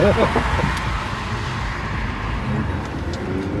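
Road and tyre noise inside the cabin of a moving Honda Accord Hybrid, opening with a brief laugh. Near the end a faint drive note begins to rise as the car picks up speed.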